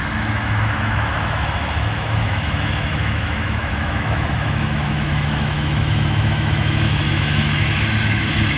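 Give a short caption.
Steady low mechanical hum of an unseen motor running.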